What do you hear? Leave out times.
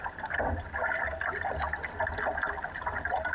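Choppy lake water splashing and gurgling against the hull of a wooden rowboat under way, with frequent small slaps and a low rumble that comes and goes.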